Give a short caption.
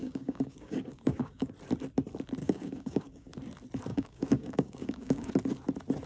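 Sticky, not yet fully activated fluffy slime (glue and shaving foam) being kneaded and stretched by hand, giving a dense, irregular run of sticky clicks.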